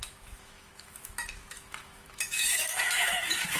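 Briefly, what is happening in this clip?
Metal spoons clinking and scraping against bowls while eating, in scattered light clicks.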